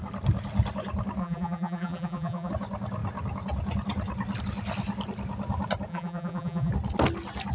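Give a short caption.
A small fishing boat's engine idling with a steady low hum while water splashes against the boat.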